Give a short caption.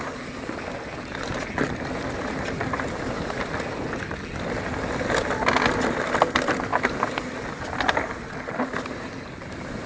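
Specialized Enduro full-suspension mountain bike ridden fast down a dry dirt singletrack: steady wind rush on the camera microphone and tyre rumble over the dirt.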